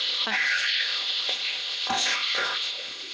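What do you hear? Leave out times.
Spice paste sizzling as it fries in oil in a cooking pot, with a metal spoon scraping in about six irregular strokes while chopped green onions go in.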